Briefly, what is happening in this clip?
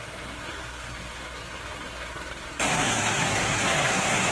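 Steady mechanical motor running noise from toy farm machines.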